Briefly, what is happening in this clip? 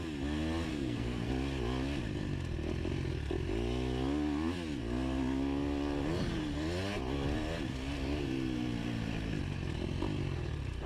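Engine of a GasGas dirt bike being ridden hard, revving up and dropping back again and again as the throttle is opened and shut.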